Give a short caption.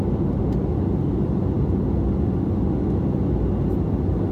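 Steady low rumble of an airliner's cabin noise in cruise flight, engines and airflow past the fuselage heard from inside the cabin at a window seat, unchanging throughout.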